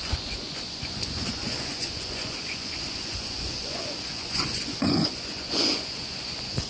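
Border terrier puppy making a few short sounds as it runs with a toy in its mouth: three brief sounds about four and a half to five and a half seconds in, the middle one the loudest.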